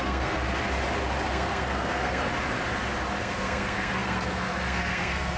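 Steady low rumble and hiss of road traffic.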